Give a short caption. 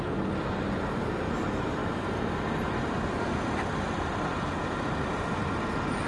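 Steady outdoor city background noise with a low rumble, without any distinct sounds standing out.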